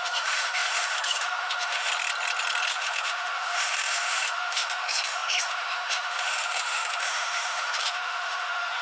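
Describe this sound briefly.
Drawknife shaving wood held in a bench vise: irregular scraping strokes and small clicks.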